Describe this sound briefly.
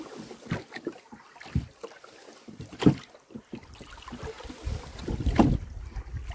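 Rowboat under oars at a steady stroke.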